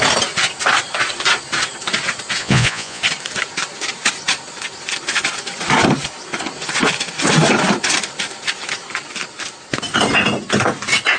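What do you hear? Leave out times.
Building work with hand tools on brick and concrete: scraping, knocking and clinking in uneven spells, with a few squeaks.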